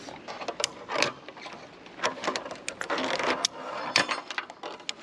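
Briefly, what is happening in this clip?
Metal zipline safety gear clinking and scraping: a continuous-belay carabiner and trolley being handled and slid on steel cable, with many irregular clicks and knocks.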